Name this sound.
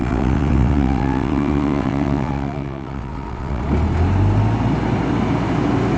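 backhoe loader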